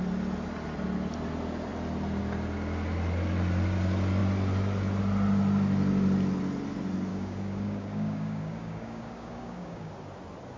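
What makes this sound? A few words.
engine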